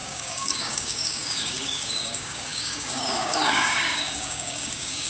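Hands squelching and rustling in wet mud and plants as a fish is pulled out, loudest about two and a half to three and a half seconds in. Faint birds chirping and a steady high whine sit underneath.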